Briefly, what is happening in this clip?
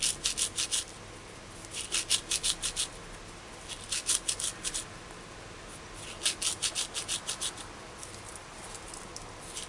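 Dried rosemary being crushed between two palms.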